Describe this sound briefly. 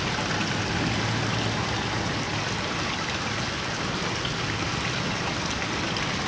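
Steady hiss of moving water with no single splash or knock standing out.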